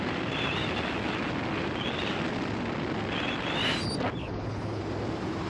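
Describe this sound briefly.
Powerboat underway at speed: the engine drones steadily under wind buffeting the microphone and the rush of the wake.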